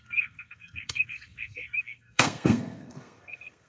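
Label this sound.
shotgun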